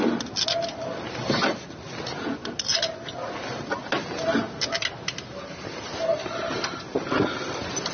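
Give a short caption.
Scattered clicks and knocks of hands and tools working on the ignition coils, plastic and metal parts tapping as the coils are refitted.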